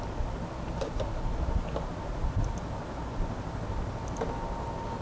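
A few faint, scattered clicks over a low, steady background hum.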